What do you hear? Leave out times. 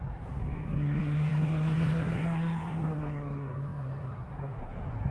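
Wind rushing over the microphone of a moving bicycle.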